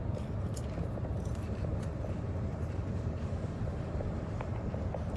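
Steady low rumble of road and engine noise inside a moving car's cabin, with a few faint crunches from a ridged potato chip being chewed.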